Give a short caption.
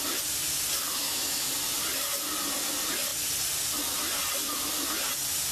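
Belt grinder running with a 440C stainless steel knife blade pressed against the abrasive belt in a bevel jig: a steady, loud grinding hiss that swells and eases slightly as the blade is worked along the belt.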